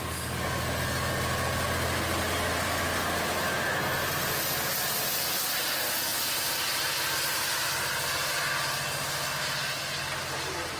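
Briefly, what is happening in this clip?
GO Transit EMD F59PH diesel locomotive, with its 12-cylinder two-stroke 710 engine, working under power as it pushes a bilevel passenger train away, a steady low engine drone over wheel and rail noise.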